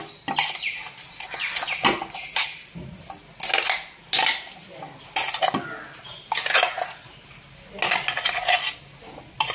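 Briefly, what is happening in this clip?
Metal spoon clinking and scraping on metal cookware as ground coconut paste is spooned into a pressure cooker of cooked vegetables.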